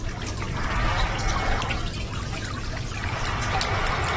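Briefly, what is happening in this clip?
Small wood campfire crackling faintly.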